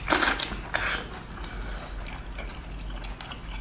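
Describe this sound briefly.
Close-up wet eating sounds of baby octopus in sauce: several short slurps and sucks, with chewing between them.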